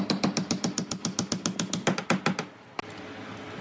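Claw hammer tapping a steel bolt through a pre-drilled hole in a laminated wooden chair frame: quick, even light taps, about eight a second. They stop a little past halfway, with one last tap about a second later.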